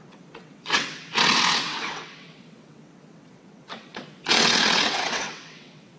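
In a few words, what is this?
impact wrench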